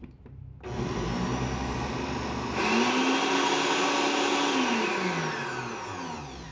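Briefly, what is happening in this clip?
Oster countertop blender grinding thick cooked pumpkin.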